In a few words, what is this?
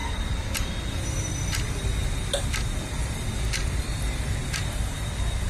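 ticking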